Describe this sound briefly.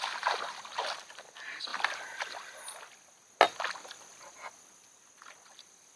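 Water sloshing and splashing in irregular bursts at the side of a fishing kayak as a landing net is worked in the water.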